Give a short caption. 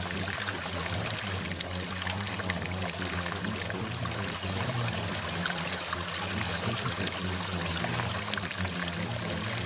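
Steady running water like a flowing stream, an even rushing sound with no breaks, over a low steady hum.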